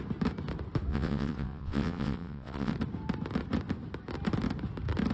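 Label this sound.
fireworks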